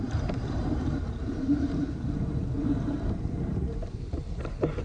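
Wind buffeting the microphone in a dense low rumble. Under it a steady low hum runs until about four seconds in, and a few light knocks follow near the end.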